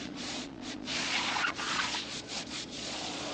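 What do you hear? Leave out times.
Paper backing being peeled off the adhesive back of a foam deck pad as the pad is rubbed down by hand.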